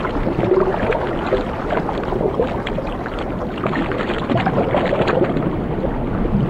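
Underwater ambience: a soft, steady wash of water with faint gurgles.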